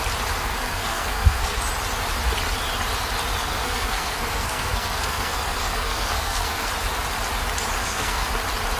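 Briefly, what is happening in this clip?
Heavy rain falling steadily on a van. A few low thumps sound over it.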